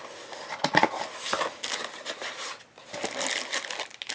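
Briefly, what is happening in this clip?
A cardboard product box being opened by hand: a run of scrapes, clicks and rustles from the cardboard flaps and the packing inside.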